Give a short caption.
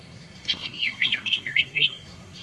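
Common iora calling in separate bursts.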